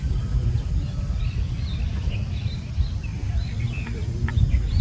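Many short, high chirps from birds, scattered and overlapping, over a steady low rumble.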